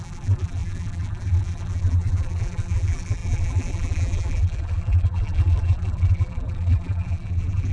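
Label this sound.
car engine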